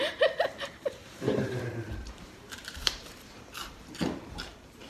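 A voice briefly at the start, then a few sharp crunches of someone biting and chewing crisp food.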